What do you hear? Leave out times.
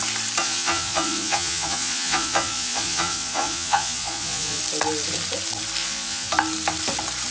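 Chopped onions sizzling in oil in a stainless steel frying pan, stirred with a spatula that scrapes and clicks against the pan many times.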